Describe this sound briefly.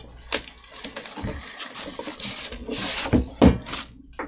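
Unboxing handling noise from a sealed trading-card box. Plastic wrap is cut and peeled off the cardboard box, and a metal tin is lifted out and handled, giving irregular rustling and clicks with a few sharp knocks.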